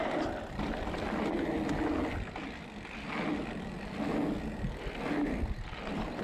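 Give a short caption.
Electric mountain bike rolling fast down a gravel and dirt trail: tyres crunching over the surface, the frame and chain rattling with frequent knocks over bumps, and wind on the microphone. A motor hum comes and goes under the rolling noise.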